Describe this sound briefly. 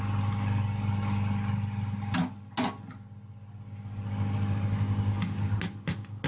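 Hot-air rework blower running with a steady fan hum and air hiss while heating the solder on a phone's charging-port board.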